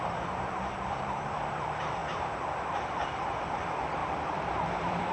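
Distant General Electric diesel locomotive with a low, steady engine hum. Over it runs a continuous chorus of short, high, falling chirps.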